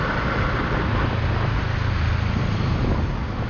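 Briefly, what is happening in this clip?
Wind rushing over the microphone while riding a motorcycle, with the engine's low steady drone and road noise underneath.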